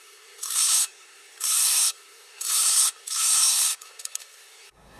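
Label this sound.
sewing machine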